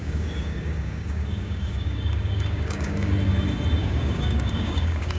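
A steady low engine-like rumble of a vehicle running nearby, with a few faint crinkles as a black plastic nursery bag is torn off a potted plant's root ball.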